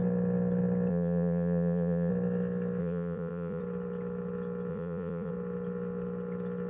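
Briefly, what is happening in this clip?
Aquarium equipment running with a steady hum and water trickling.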